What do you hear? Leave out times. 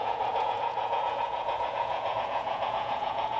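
Model passenger train running past on layout track: the steady rolling rumble of its cars' metal wheels on the rails, with a fine, fast clatter.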